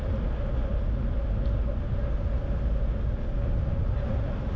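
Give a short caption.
Steady rush of wind and road noise on the microphone of a camera carried on a moving bicycle, with city street traffic underneath.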